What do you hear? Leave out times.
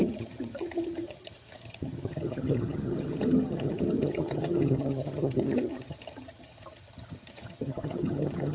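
Underwater sound picked up by a GoPro in its waterproof housing on a fishing line in the sea.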